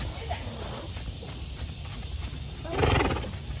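A horse blowing out hard through its nostrils: one short, fluttering snort about three seconds in, over a low steady rumble.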